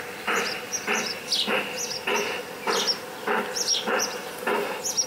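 Sound unit of an LGB G-scale model steam locomotive chuffing slowly and evenly, about one and a half to two chuffs a second. Birds chirp over it with short falling notes.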